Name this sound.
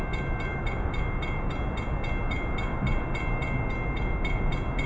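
crossing bell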